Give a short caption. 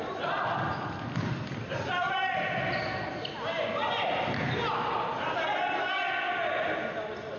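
Indoor futsal play in an echoing sports hall.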